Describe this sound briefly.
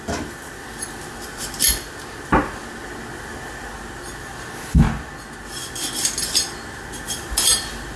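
Irregular metallic clinks and knocks of a blade and a rabbit carcass being handled on a stainless-steel sink drainer during skinning, with a few much louder knocks among them.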